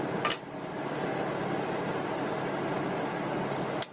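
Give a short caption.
Light metal clinks and rattles of tools and bolts as a heavy steel angle-iron plate is unbolted from a winch, over a steady background hiss.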